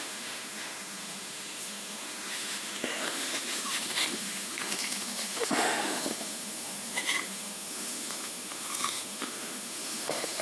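Soft rustling tumble of blackberries tipped from a plate into a bowl about five and a half seconds in, with scattered light clicks and knocks of handling over a steady faint hiss.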